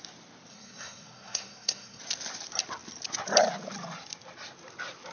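Two dogs play-fighting on grass: a flurry of scuffling and clicking noises, then a short, loud dog vocal sound about three and a half seconds in.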